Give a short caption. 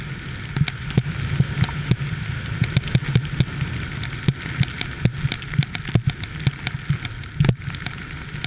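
Wind rushing over a body-worn action camera's microphone and the steady hiss of sliding fast down a snow slope, with frequent sharp knocks and clatters.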